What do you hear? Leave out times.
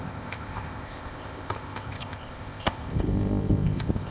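Tennis balls struck by rackets and bouncing on a hard court.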